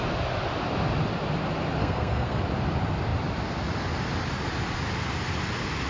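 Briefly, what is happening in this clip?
Steady rush of falling water from Horsetail Falls on Pyramid Creek.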